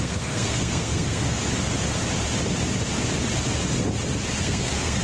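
Steady, loud rushing noise that barely changes, with a brief dip about three and a half seconds in.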